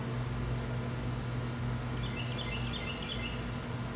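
A steady low machine hum, with a bird chirping a quick string of short notes from about two seconds in.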